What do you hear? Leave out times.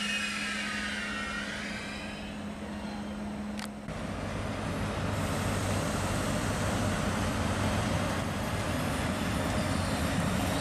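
Electric train in a station.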